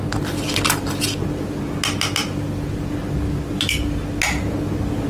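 A thin metal tool scraping crumbly pressed eyeshadow out of its pan, followed by sharp clicks of metal against the eyeshadow pan: three quick ones, then two more, then a final knock.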